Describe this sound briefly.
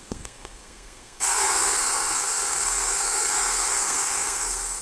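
Egg-eating snake (Dasypeltis) rasping its keeled body scales against one another as a threat display, a steady sawing hiss that mimics a saw-scaled viper.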